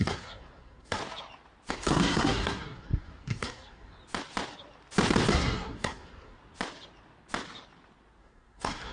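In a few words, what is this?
fireworks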